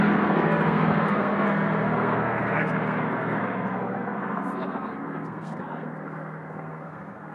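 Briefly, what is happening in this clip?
Avro Lancaster bomber's four Rolls-Royce Merlin piston engines droning as it flies over.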